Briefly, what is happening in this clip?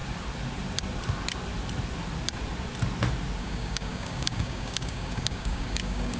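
Computer mouse and keyboard clicks at irregular intervals, sometimes several in quick succession, over a faint low hum.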